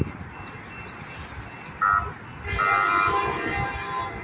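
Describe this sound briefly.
Light-rail trolley horn.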